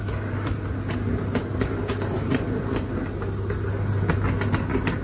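HO-scale model diesel locomotive running slowly along the layout track: a steady low motor hum with scattered light clicks as its wheels cross rail joints and points.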